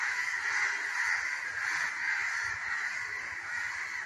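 Crows cawing without a break, many calls overlapping into a steady din: alarm calling while a kitten attacks a crow on the ground.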